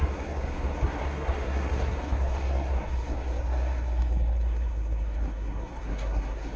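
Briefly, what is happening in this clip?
Mercedes-Benz MB Trac 800 tractor driving along a road, heard from inside the cab: its four-cylinder diesel engine gives a steady low drone under the noise of the cab and drivetrain.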